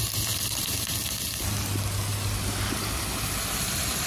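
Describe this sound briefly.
Ground meat sizzling on a Blackstone flat-top griddle, a steady frying hiss.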